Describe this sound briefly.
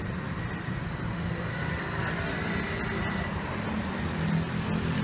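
Steady city street traffic noise: a continuous low rumble of cars passing on the road.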